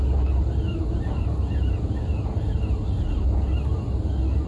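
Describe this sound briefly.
Wind buffeting the microphone with a steady low rumble, under a stream of short, high chirping bird calls.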